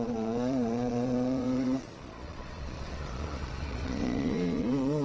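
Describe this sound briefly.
KTM 125 EXC's single-cylinder two-stroke engine, breathing through a DOMA Sixdays exhaust, revving hard as the bike is ridden fast, its pitch climbing and falling again and again. The throttle is shut off sharply several times between pulls, and the engine has just finished running in on a new piston.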